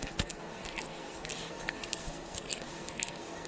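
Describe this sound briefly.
A cat licking repeatedly.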